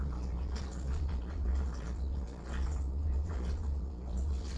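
A man gulping down a bottle of water without stopping, with regular swallows about twice a second over a steady low hum.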